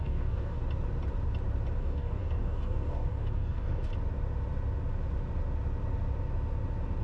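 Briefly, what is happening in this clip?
Steady low drone of a Volvo semi truck's engine and road noise heard inside the cab while cruising on the highway, with faint steady tones above the rumble.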